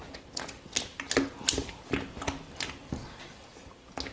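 A hand beating loose, sticky maida-and-curd bonda batter in a stainless steel bowl: wet slaps and squelches about twice a second. The batter is being worked by hand so the bondas turn out soft and risen.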